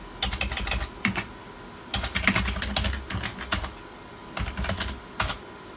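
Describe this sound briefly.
Typing on a computer keyboard: bursts of quick keystrokes separated by short pauses.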